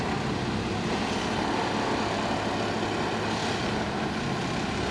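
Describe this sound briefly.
A Plasser & Theurer Duomatic 08-32 C track tamping machine working: its diesel engine and hydraulics run steadily and loudly while the tamping tines vibrate and pack ballast under the sleepers, with occasional faint knocks.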